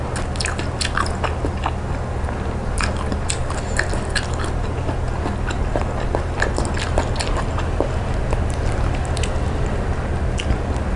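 Close-miked chewing of a mouthful of food: many small, wet mouth clicks and crackles at an irregular pace. Under it runs a steady low hum.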